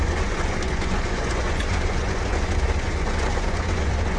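Steady low rumble and hiss of a car's interior, with faint chewing.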